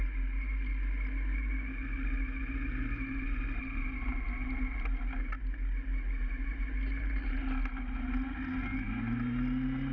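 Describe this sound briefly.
Honda Hornet motorcycle engine running while riding, with steady wind rumble on the camera microphone.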